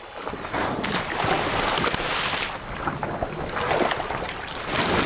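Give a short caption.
Muddy swamp water sloshing and splashing right against a floating camera, heard close on its microphone, in several surges.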